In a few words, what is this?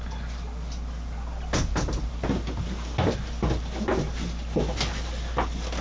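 footsteps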